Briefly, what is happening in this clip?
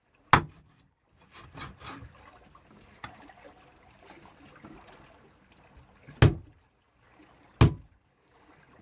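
A large knife chopping a gray eel-catfish on a wooden cutting board.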